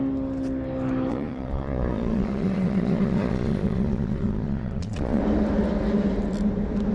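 Steady drone of a passing engine, its pitch dropping and settling into a lower hum about a second in, with a couple of sharp clicks about two-thirds of the way through.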